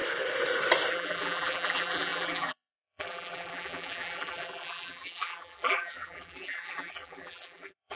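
Fish curry simmering and bubbling in a steel kadai while a long metal ladle stirs it, scraping and clinking against the pan in the second half. The sound drops out briefly twice.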